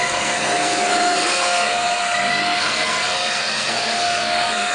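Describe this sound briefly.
A few sharp clicks.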